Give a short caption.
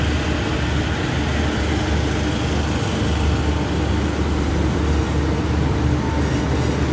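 Thai passenger train at the station platform, its carriages giving a steady low rumble that carries on without a break.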